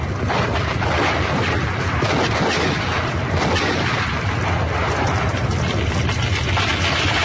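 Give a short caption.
Film soundtrack of a cavalry battle charge: a loud, dense din of battle noise with scattered bangs and booms.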